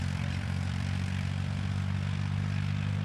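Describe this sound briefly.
Tractor engine running steadily at a constant note.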